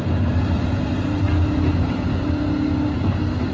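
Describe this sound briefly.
Volvo EC240 crawler excavator's diesel engine running steadily under hydraulic load as the upper structure swings and the boom lifts.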